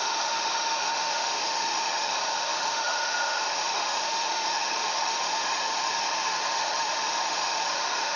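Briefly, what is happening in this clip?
Steady whirring hiss of a wood lathe running, with no distinct cutting or scraping strokes.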